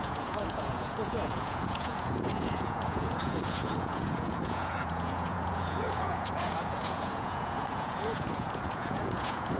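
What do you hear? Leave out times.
Footsteps of several people walking on a dirt and gravel path, an irregular patter of steps over a steady rustle, with people talking in the background.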